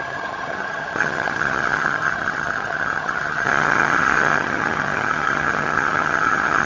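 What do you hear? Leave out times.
Rigid inflatable boat under way: engine running, with wind and water rushing past, stepping louder in five short stretches.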